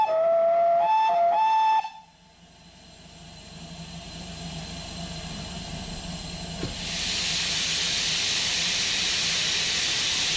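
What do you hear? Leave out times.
Steam whistle of GWR Grange-class 4-6-0 No. 6880 Betton Grange sounded in several short blasts.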